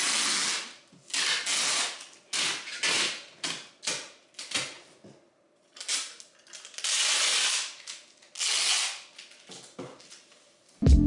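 Packing tape being pulled off a handheld tape dispenser and pressed onto a cardboard box: a series of harsh tearing rips, some short and some over a second long, with a brief pause about halfway through.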